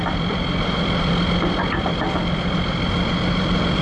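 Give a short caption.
Heavy diesel engine idling steadily.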